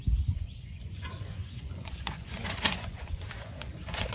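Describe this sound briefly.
Outdoor ambience.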